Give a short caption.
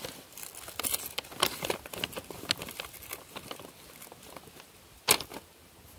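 Eating sounds close to the microphone.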